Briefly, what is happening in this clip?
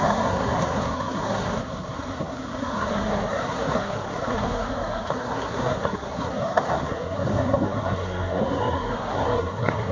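Land Rover Discovery Sport engine running at low revs as the SUV crawls slowly over a rutted dirt track, a steady low hum with a few small crackles later on.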